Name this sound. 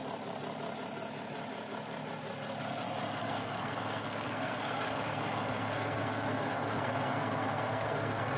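forge blower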